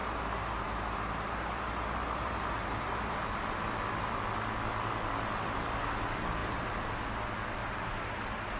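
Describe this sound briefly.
A steady, unchanging hiss with a low hum beneath it; no distinct events.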